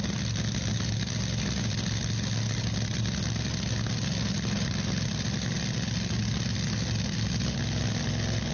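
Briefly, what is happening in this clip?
Top Fuel dragster's supercharged nitromethane V8 idling loudly and steadily at the starting line.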